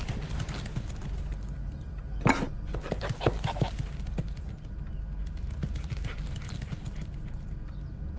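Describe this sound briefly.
Irregular knocks and taps, some sharp and single, some in short clusters, over a steady low hum.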